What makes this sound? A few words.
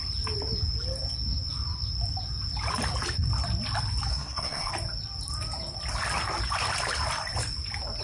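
water splashing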